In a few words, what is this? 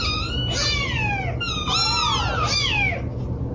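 kitten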